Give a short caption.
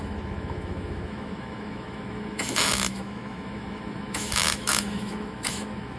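MIG welder laying short tack welds on a sheet-steel quarter panel.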